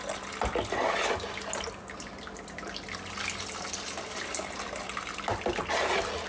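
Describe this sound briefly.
Hibiscus juice pouring from a plastic jug and trickling through a fine sieve into a bowl, a faint steady liquid sound. A few short, louder sounds break in along the way.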